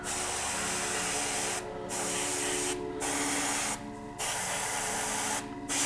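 Airbrush spraying thinned acrylic paint in short passes: a steady hiss that cuts off briefly about six times as the trigger is let go between strokes. A steady low hum carries on underneath.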